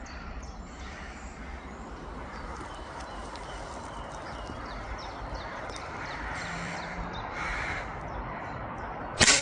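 Crows cawing, then near the end a single sharp crack of a Weihrauch HW99S air rifle firing, a shot at a jackdaw in the trees.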